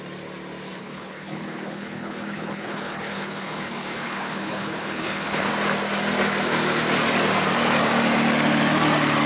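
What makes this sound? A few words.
ATV engine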